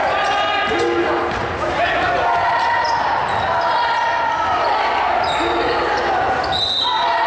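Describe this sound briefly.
Basketball game noise in a school gym: a ball bouncing on the hardwood under continuous overlapping chatter from spectators, echoing in the large hall.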